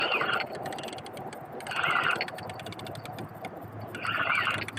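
A frog calling three times, about two seconds apart. Each call is short and faint, rising and falling in pitch, over faint rapid ticking.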